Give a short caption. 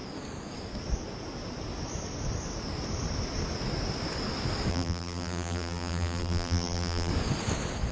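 Whitewater rapids rushing and splashing loudly and steadily around a kayak, picked up close to the water.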